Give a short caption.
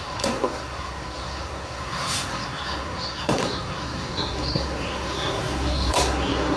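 Scattered knocks and clunks as a clay mortar and its wooden pestle are handled and set down.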